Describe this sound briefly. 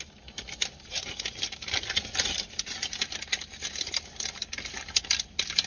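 Rummaging through a bag of small screws: rustling with many irregular little clicks and clinks as the screws are picked through.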